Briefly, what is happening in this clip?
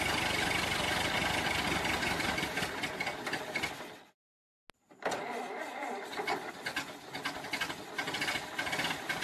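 Old car engine running with a rough, rapid clatter.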